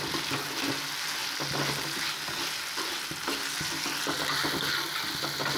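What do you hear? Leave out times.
Peas and chopped tomatoes sizzling in hot oil in a kadhai while a metal spatula stirs and scrapes them, with frequent short clicks of the spatula against the pan.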